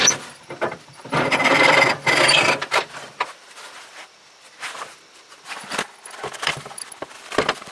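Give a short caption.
Wooden hammer handle clamped in a vise being shaped by abrading the wood, a rough rubbing in long passes with short breaks.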